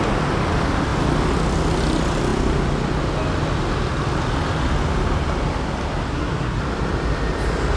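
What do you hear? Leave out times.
Road traffic going by.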